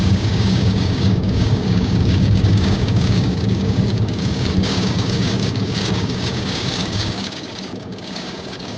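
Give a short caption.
Heavy rain drumming on a car's roof and windshield, heard from inside the cabin over the low rumble of the car driving on a wet road.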